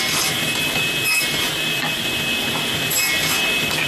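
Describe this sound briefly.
Angle grinder cutting metal.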